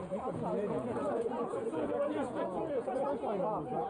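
Several people talking at once: overlapping chatter of a group of voices.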